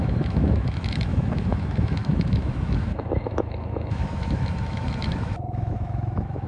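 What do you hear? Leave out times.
A motor running under heavy wind buffeting on the microphone.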